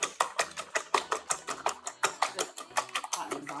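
Wire balloon whisk beating eggs and sugar in a stainless steel bowl: rapid, even clicking of the wires against the metal, several strokes a second, as the sugar is whisked until it dissolves.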